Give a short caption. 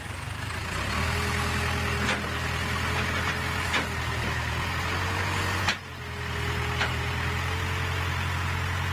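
Case 580K backhoe's Cummins-built diesel engine running steadily while the loader bucket pushes into a brush pile, its pitch dipping and rising again several times as the load and throttle change.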